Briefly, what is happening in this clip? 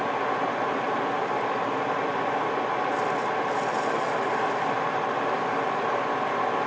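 Metal lathe running steadily while rough-turning a dowel.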